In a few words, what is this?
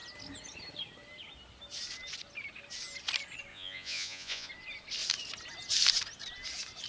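bird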